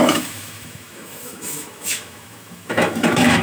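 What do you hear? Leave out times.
Kitchen cookware and dishes being handled.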